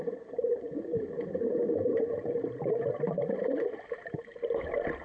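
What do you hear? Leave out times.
Underwater sound picked up by a diving camera: muffled rushing and gurgling of water with scattered clicks and knocks over a steady hum.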